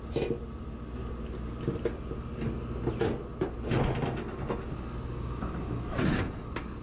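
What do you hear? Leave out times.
Irregular metallic clanks, taps and knocks of hand tools and parts being handled while a condenser fan motor is mounted, over a steady background hum.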